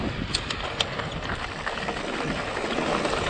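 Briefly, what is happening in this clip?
Mountain bike riding down a rocky dirt trail, a Santa Cruz Blur TR: wind rumbling on the camera microphone over tyres rolling across dirt and rock, with scattered clicks and rattles from the bike.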